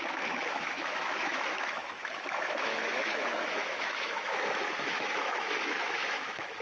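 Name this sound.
water splashing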